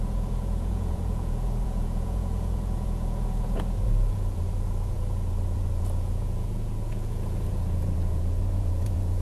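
Mercedes W123 230CE four-cylinder petrol engine idling steadily, heard from inside the cabin as a low hum, with a single sharp click about four seconds in.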